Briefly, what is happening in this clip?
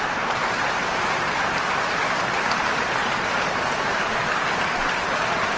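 Concert-hall audience applauding a symphony orchestra.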